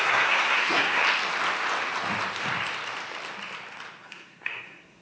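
Audience applauding, the clapping loud at first and dying away over about four seconds.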